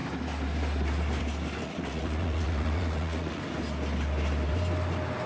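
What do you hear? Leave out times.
Freight train running.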